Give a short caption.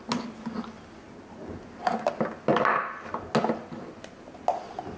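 Small plastic Play-Doh tubs, lids and tools being handled and knocked together.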